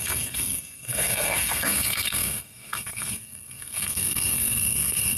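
Shallow pond water sloshing and splashing in uneven spurts as hands rummage through floating water plants, with short pauses between. A steady high-pitched chirring of night insects runs underneath.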